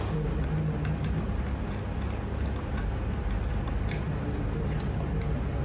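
Scattered faint clicks and ticks of a small screwdriver working a terminal screw on a plastic Wi-Fi switch module, with wires being handled, as the neutral wire is fastened into its terminal. A low steady background hum runs underneath.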